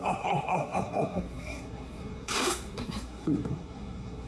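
A man's voice in a rapid run of short pitched bursts, then a sharp breathy burst about two and a half seconds in and a knock about a second later.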